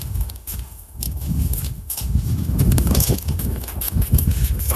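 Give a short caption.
Wind rumbling on a phone microphone while it is carried outdoors.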